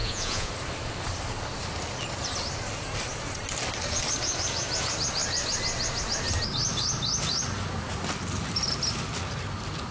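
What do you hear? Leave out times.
Domestic fowl calling and moving about, with scattered sharp knocks and taps and short high bird chirps.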